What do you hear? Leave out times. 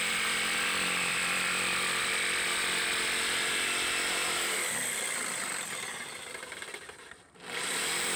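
Corded Ridgid jigsaw cutting plywood, its blade running steadily through the board.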